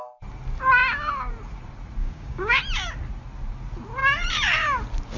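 A domestic cat meowing three times, each a short call that rises and falls in pitch, with a sharp knock near the end.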